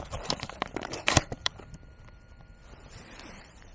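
Foil-lined food pouch crinkling as it is handled, a quick run of sharp crackles in the first second and a half.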